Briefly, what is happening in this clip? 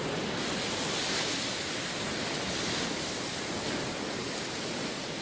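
Ocean surf breaking and washing up a beach.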